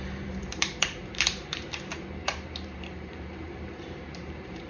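A person eating seafood: chewing with scattered soft clicks and smacks, the sharpest about one and two seconds in, over a low steady hum.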